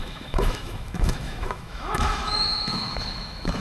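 Basketball bouncing on a hardwood gym floor: one sharp bounce about half a second in, then a few softer knocks spread out over the rest. A thin high squeal holds through the second half.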